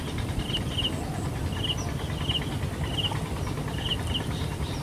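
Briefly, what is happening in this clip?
Outdoor field ambience.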